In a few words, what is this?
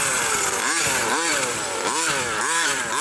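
RC car engine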